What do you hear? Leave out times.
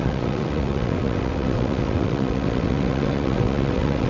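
Steady, even background noise with a faint low hum, at a constant level throughout. No distinct tool strokes stand out.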